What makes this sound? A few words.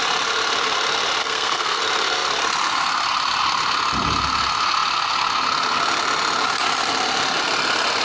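film camera motor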